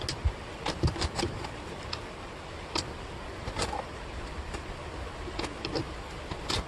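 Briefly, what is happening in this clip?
Small wooden jigsaw puzzle pieces clicking against each other and the tabletop as hands pick up, sort and fit them: irregular light taps.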